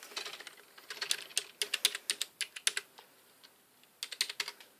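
Typing on a computer keyboard to enter a login password: a quick run of keystrokes lasting about two seconds, then a shorter burst of keys about four seconds in.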